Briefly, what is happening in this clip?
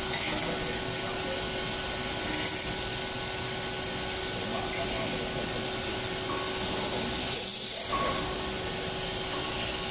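CNC servo spinning-reducing machine running while its forming roller works a spinning steel catalytic converter shell down to a narrower neck.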